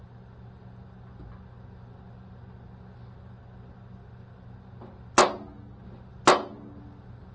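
Two sharp strikes of a dead blow hammer on the steel inner panel of a 1966 Mustang door, about a second apart, each with a brief ring, tapping down a bump in the bent panel. A steady low hum runs underneath.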